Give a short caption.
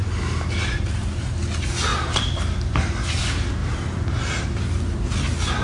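A man breathing hard after intense exercise.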